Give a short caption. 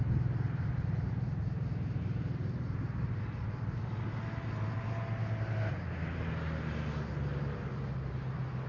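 Jet airliner engines running: a rumble that swells to its loudest.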